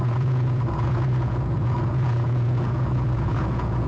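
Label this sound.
rumble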